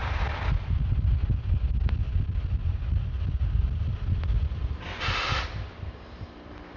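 Wind buffeting an outdoor launch-pad microphone as a low rumble, with three short hisses. The rumble drops away about five and a half seconds in.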